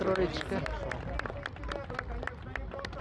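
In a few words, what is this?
camera shutter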